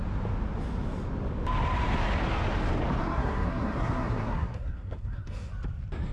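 Road traffic passing: a vehicle's rush swells for about three seconds from near two seconds in, over a steady low rumble of wind on the microphone. After it, the sound is thinner with scattered light ticks.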